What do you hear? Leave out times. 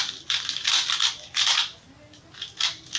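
QiYi Valk 3 M magnetic 3x3 speedcube being turned fast during a timed solve: quick runs of clicking layer turns, broken by short pauses.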